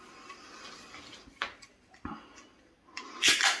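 A beer can being opened: a couple of faint clicks as the ring-pull is worked, then a short, loud hiss of escaping gas near the end.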